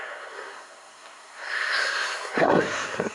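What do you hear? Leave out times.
Soft breathing close to the microphone.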